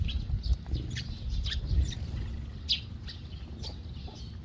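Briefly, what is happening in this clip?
Eurasian tree sparrows chirping repeatedly: many short, high chirps throughout.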